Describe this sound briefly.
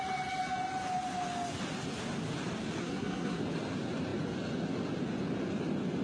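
Steam train passing.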